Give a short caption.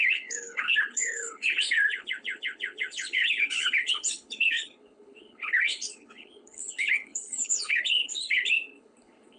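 Gray catbird singing: a long, rambling run of varied squeaky, slurred phrases.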